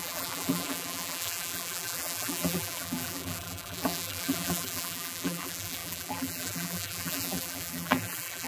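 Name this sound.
frying food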